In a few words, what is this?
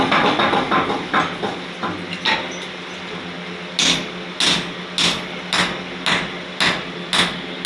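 hammer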